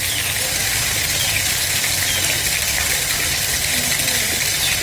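Steady outdoor background hiss over a low rumble, with faint short high chirps scattered through it and a single faint click about three seconds in.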